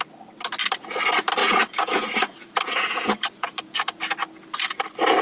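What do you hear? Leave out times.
Spokeshave shaving a bevel along the edge of a wooden canoe frame piece: runs of quick scraping strokes in several bursts, with pauses and small clicks and knocks between them.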